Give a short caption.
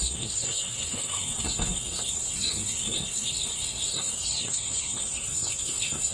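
Small birds chirping in a dense continuous chorus of short, overlapping falling notes, over a steady high-pitched hum.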